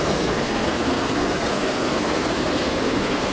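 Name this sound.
rain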